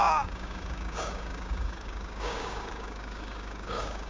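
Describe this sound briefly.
Low, steady engine hum of a small vehicle.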